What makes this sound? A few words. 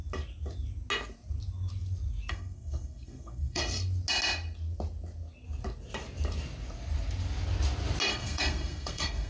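stirring pot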